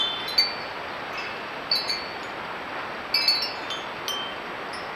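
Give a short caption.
European robin singing: scattered phrases of short, thin, high whistled notes at changing pitches, with pauses between them, over a faint steady hiss.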